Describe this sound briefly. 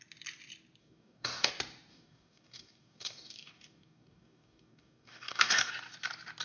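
Eggs cracked into a mixing bowl.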